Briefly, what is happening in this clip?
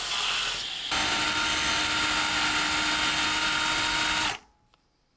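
Electric shop tools in turn.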